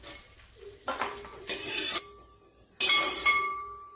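Metal slotted spoon scraping and clinking against the pot as fried cashews and raisins are scooped out of hot ghee, with a light sizzle. There is a loud metal clank about three seconds in that rings briefly.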